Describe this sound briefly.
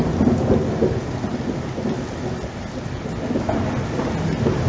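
Thunderstorm.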